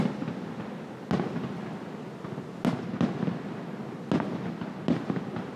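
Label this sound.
fireworks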